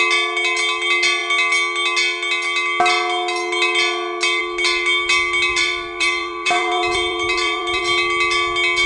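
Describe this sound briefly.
Home-made Orthodox church bell set rung together.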